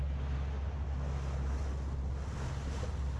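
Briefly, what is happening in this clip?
Motorboat underway at speed: a steady low engine drone under the rush of hull and spray through the water, with wind buffeting the microphone.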